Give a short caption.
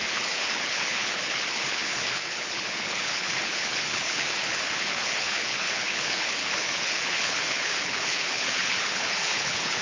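Heavy hail and rain pouring down on pavement and parked cars, a steady, dense hiss.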